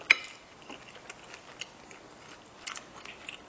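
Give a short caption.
Close-miked eating of noodles: soft chewing with several louder, noisy mouthfuls of pasta, and occasional sharp clicks of a wooden fork and spoon against the plate.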